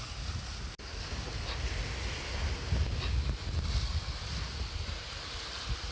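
Sea waves breaking and washing over shore rocks, with wind buffeting the microphone in a steady low rumble.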